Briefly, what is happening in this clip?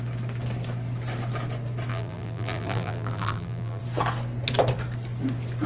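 Scattered sharp clicks and taps of craft tools being handled on a table, with scissors cutting through a band of elastic, over a steady low hum.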